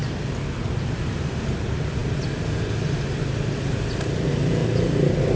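A steady low machine hum runs underneath, with a few faint ticks and rustles of fingers working loose potting soil around a plant's base.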